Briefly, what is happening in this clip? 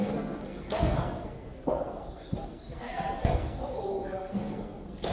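Cricket balls striking bat, pads, mat and netting in an echoing indoor practice hall: about five sharp knocks at uneven intervals.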